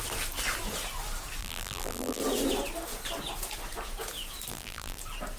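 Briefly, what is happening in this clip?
Rhode Island Red chickens clucking quietly, with scattered short calls.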